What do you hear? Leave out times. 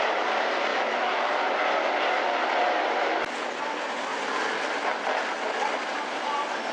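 A field of dirt-track modified race cars with V8 engines running together as a pack, a loud steady engine drone.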